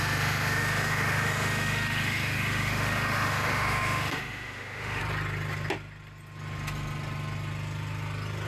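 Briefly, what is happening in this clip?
Portable generator's small air-cooled engine running steadily with a constant hum.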